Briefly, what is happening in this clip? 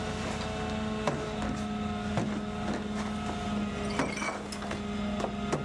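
Gasoline-powered GMC C7500 rear-loader garbage truck running its Pak-Mor hydraulic packer through a compaction cycle: a steady engine and hydraulic drone that shifts pitch several times as the blade sweeps and packs.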